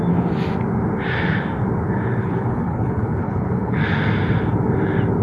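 A man breathing close to the microphone: a few audible breaths, one about one and a half seconds in and two more near the end, over low background noise.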